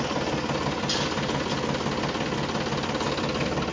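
Diesel tractor engine idling steadily with an even, rapid chugging knock.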